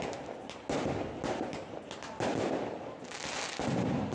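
Aerial firework shells bursting, a series of sharp bangs with echoing tails, about a second apart at first and coming faster near the end.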